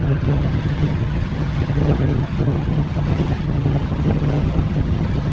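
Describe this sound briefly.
Car driving along town streets: steady engine and tyre noise with wind buffeting the microphone.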